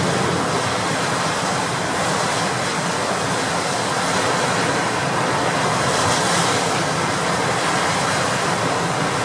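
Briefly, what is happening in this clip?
Storm surf and gale wind: heavy waves breaking over a breakwater in a continuous rush of noise.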